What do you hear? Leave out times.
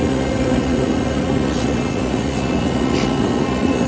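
1974 Monarch Model 80 engine lathe running with its spindle and four-jaw chuck turning: a steady mechanical hum from the headstock gearing and drive.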